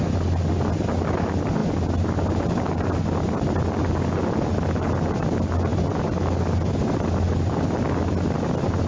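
A passenger ferry's engines running steadily at cruising speed: a constant low drone under a rushing noise of wind and water.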